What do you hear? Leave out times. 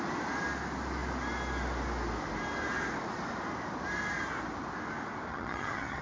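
Several crows cawing over and over, calls overlapping, in the breeding season. A steady low rumble of traffic runs underneath.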